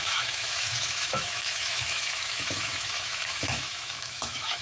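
Vienna sausages and chopped vegetables sizzling in a hot nonstick frying pan as they are stirred with a metal spoon. The spoon knocks against the pan a few times, the loudest about three and a half seconds in.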